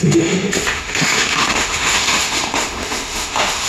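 Paper inserts rustling and a cardboard phone box being handled, in scattered short rustles and light taps.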